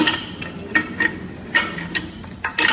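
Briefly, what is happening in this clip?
Brass coupling being screwed by hand onto the threaded end of a water meter.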